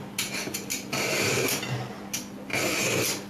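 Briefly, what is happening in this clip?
Vegetable peeler scraping strips of skin off an eggplant in a series of short, quiet strokes, with a few light clicks between them.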